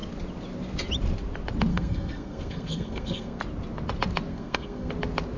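Small feeder birds giving short, high chips and calls, with scattered sharp clicks and taps among them, over a steady low rumble of strong wind on the microphone.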